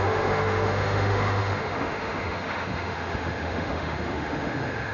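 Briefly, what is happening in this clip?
Quad bike (ATV) engine running as it is ridden along a gravel track.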